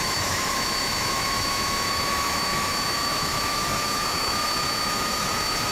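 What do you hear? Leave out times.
Handley Page Victor K2's Rolls-Royce Conway turbofans running on a ground run: a loud, steady rushing roar with a high whine.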